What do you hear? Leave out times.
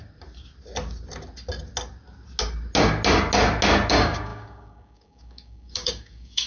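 Hammer blows on a rivet: a few light taps.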